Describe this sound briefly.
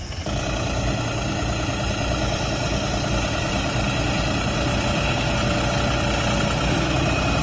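John Deere 5405 tractor's three-cylinder PowerTech diesel running steadily while pulling a cultivator through wet soil, getting steadily louder as it comes close.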